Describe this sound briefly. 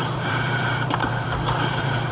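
Steady low electrical hum with hiss.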